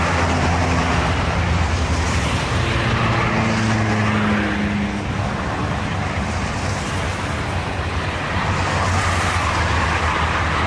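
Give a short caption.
Duewag articulated tram running along ballasted track, a steady rumble mixed with road traffic noise and a low hum that shifts in pitch now and then.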